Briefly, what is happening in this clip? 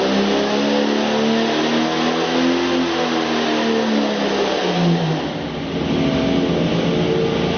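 Jeep 4.6-litre stroker straight-six running on an engine dynamometer.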